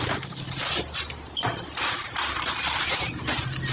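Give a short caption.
Crumpled newspaper crinkling and rustling as it is pulled out of a glass door.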